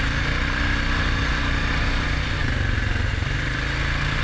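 A small ATV engine running steadily under way, with an even low drone and a constant hiss of wind and tyre noise over it.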